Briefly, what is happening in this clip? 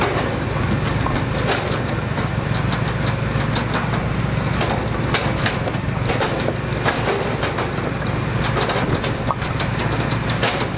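Engine of a firewood log splitter running steadily at constant speed, with scattered short knocks and clatter of split wood pieces.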